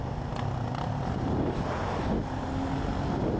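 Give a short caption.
Sport quad engines running under way, with wind noise on the microphone.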